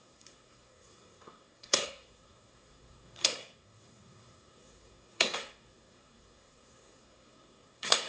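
Sharp, short clicks of small screws being set into the screw holes of a plastic power-pack case, one every second and a half to two and a half seconds, the last a quick double.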